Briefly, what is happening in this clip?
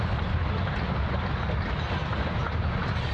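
Loaded covered hopper cars of a grain train rolling past in a steady rumble, wheels clacking over the rail joints.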